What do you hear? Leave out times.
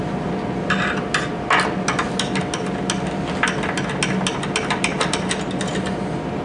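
Hand screwdriver unscrewing the small mounting screws of a circuit board from a sheet-metal platform: a run of light metallic clicks and scrapes.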